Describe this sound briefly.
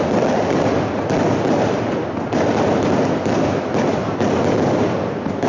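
Fireworks display: a rapid, dense run of aerial shell bursts and bangs, overlapping with crackling.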